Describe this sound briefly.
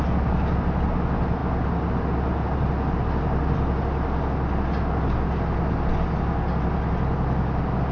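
Isuzu Erga Mio (PKG-LR234N2) city bus diesel engine running, a steady low drone with road and body noise.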